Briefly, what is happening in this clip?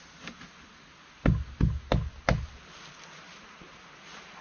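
Dull knocks on a fallen tree trunk.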